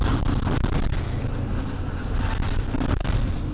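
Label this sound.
bus engine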